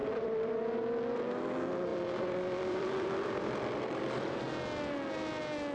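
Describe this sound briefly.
A pack of Le Mans prototype race cars, V8-engined, running flat out, their engine notes overlapping. Each note climbs and drops back as the cars shift up through the gears, and some fall in pitch as cars pass.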